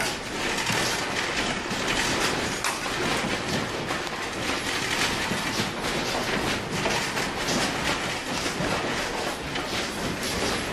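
A building and its fittings rattling and rumbling through strong earthquake shaking: a continuous loud din of clattering and small knocks, without a break.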